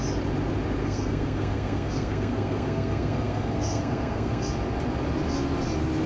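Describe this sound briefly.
Cabin noise of a Scania K280UB city bus under way: the rear-mounted diesel engine's drone over steady road and tyre noise.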